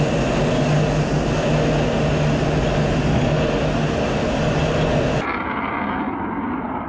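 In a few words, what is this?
jet engine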